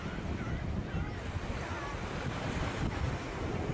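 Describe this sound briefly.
Wind buffeting the microphone: a loud, gusty low rumble that never lets up.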